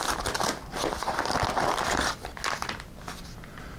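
Brown padded paper mailer being torn open and crinkled as the contents are pulled out. The crackle and rustle are densest for the first two seconds or so, then thin to a few light rustles.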